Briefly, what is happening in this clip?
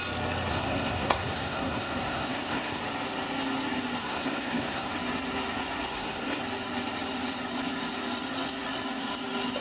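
Laguna 1412 bandsaw starting up.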